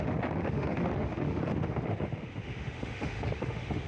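Wind buffeting the microphone on a cruise ship's open upper deck: a loud, gusty rumble with crackles, easing a little about two seconds in.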